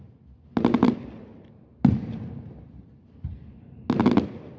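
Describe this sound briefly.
Aerial fireworks shells bursting.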